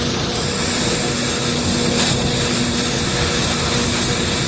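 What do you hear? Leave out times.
Air-acetylene brazing torch burning with a steady, loud hiss as it heats a rebuilt copper refrigerant-line joint on an AC condenser coil for brazing.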